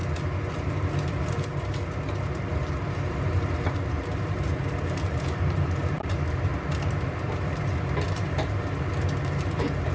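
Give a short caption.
Shallots, garlic, red chillies and dried anchovies sizzling in hot oil in a stainless steel frying pan. A wooden spatula stirs them, scraping and tapping against the pan, over a steady low hum. They are being fried down until the anchovies turn slightly dry.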